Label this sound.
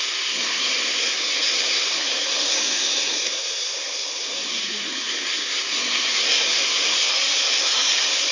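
hiss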